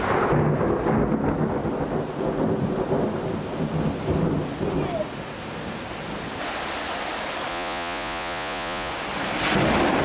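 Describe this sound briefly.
Heavy rain pouring down in a thunderstorm.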